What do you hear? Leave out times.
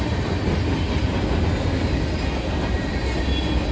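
Empty covered hopper cars of a freight train rolling past close by, their wheels running over the rails with a steady low rumble and clatter.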